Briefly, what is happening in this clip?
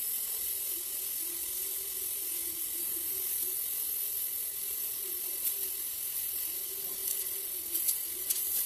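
Oxy-fuel gas welding torch flame hissing steadily as aluminum is welded with filler rod, with a few short clicks along the way.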